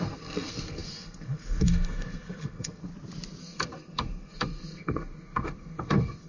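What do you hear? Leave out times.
Irregular clicks, rattles and knocks of plastic and metal parts as a new shift lever is worked into a GM truck's steering column.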